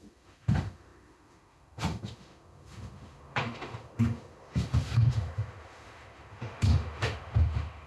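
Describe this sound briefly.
Irregular knocks and clatters of a plastic bucket, its lid and a metal basin being handled and set down.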